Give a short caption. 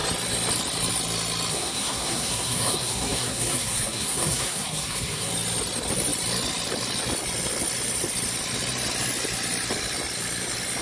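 Small boat's engine running steadily under way, a low hum over the rush of water and wind.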